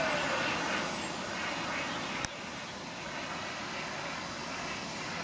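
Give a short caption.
Turbine engine of a giant-scale radio-controlled English Electric Lightning model jet in flight.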